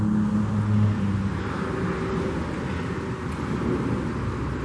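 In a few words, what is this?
traffic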